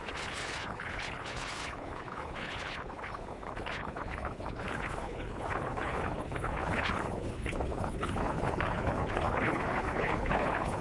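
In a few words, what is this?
footsteps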